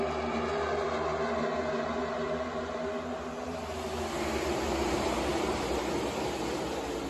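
A pack of NASCAR Cup Series stock cars running at full speed, the V8 engines blending into one loud drone. The sound swells to its peak about four and a half to five and a half seconds in as the field passes, then eases slightly.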